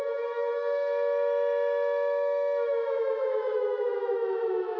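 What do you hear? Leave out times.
Electric civil-defence siren sounding the air-raid alarm signal, the same signal used for the all-clear.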